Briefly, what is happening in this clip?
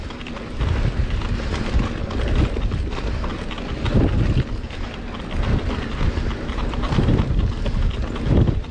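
Wind buffeting the microphone: a loud, gusty low rumble that surges and drops irregularly.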